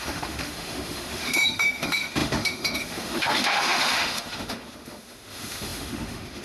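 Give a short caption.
Refuse collection lorry's diesel engine running while its rear bin lift tips wheelie bins.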